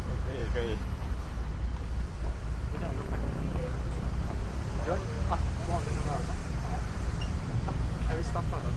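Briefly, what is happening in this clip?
Scattered bits of people talking over a steady low background rumble.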